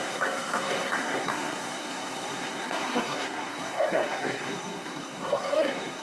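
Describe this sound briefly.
Unintelligible shouting and calling voices of people at a water polo match, echoing in an indoor pool hall, with scattered sharp clicks and knocks.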